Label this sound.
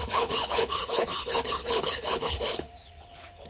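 angle grinder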